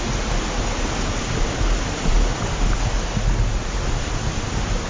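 Steady rushing of water from a nearby waterfall and stream, with an uneven low rumble underneath.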